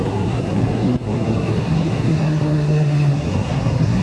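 BMW S1000RR superbike's inline-four engine running at speed, heard from an onboard camera under heavy wind rush. The engine note holds steady, with a brief dip in loudness about a second in.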